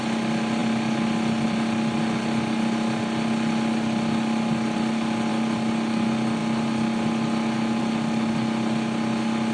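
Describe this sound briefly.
Motorboat engine running at a steady low throttle with an even hum.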